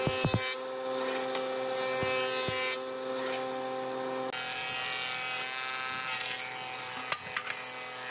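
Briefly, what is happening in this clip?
Combination planer-thicknesser running with a steady whine as a wooden board is fed across its spinning cutterhead.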